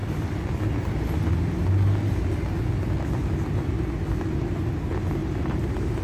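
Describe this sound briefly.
City street traffic on wet roads: a steady hiss of tyres and running engines.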